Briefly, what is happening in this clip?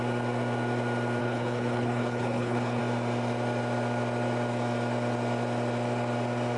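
Backpack two-stroke engine leaf blower running steadily at full throttle: a constant droning engine note over the rush of blown air.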